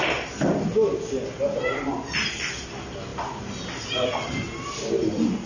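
Indistinct voices in a large room: several short calls that rise and fall in pitch over steady background noise.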